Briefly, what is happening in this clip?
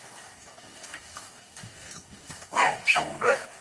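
Dogs barking while they play-fight.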